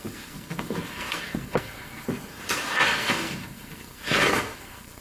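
A small blade scraping old silicon off the edge of a loose tractor cab glass pane in short scratchy strokes, with one sharp tap about two seconds in. Near the end the glass pane knocks down onto a wooden bench.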